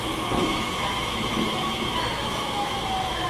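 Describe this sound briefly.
Nishitetsu 'Tabito' sightseeing electric train rolling slowly along the platform. A motor whine falls steadily in pitch under a steady high tone.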